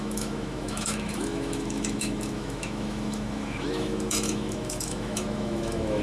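Light metallic clicks and clinks of bolts and washers being handled and tightened by hand on a table saw's fence rail, a scattered handful of sharp taps over a faint steady hum.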